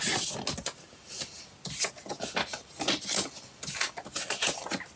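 Polymer banknotes and a plastic zip pouch being handled: scattered soft crinkles and rustles with short pauses between them.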